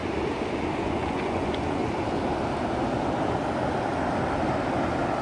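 Steady, even rushing of Nevada Fall, a large waterfall heard at a distance, with a low wind rumble on the microphone.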